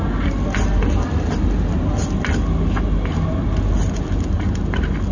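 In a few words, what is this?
spoon in pan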